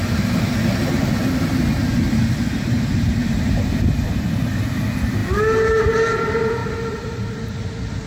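Passenger coaches of a steam-hauled special train rolling past over the rails with a steady rumble of wheels. About five and a half seconds in, the steam locomotive's whistle sounds once for about a second and a half, and then the rolling fades away.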